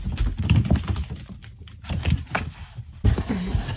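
Kittens scuffling about, their paws making irregular soft taps and thumps on the surface under them.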